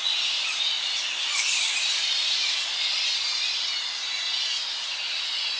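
A roosting colony of Tonga flying foxes (Pacific flying foxes) calling: a continuous, dense chatter of high-pitched squeals and squawks. Birds, among them barking pigeons and red-vented bulbuls, sing behind.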